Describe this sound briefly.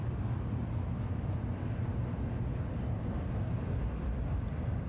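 Double-stack intermodal freight train rolling past with a steady rumble, its container cars crossing a steel railroad bridge.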